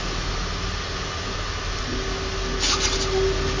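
Creality Halot R6 resin printer's Z-axis stepper motor driving the build plate up its lead screw after levelling: a steady motor whine that starts about halfway through, over a low hum.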